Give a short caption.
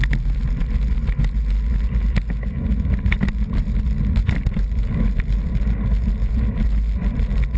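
Steady low rumble of wind buffeting a bicycle-mounted camera's microphone while riding in a group on a road bike, mixed with tyre and road rumble and a few light knocks from bumps.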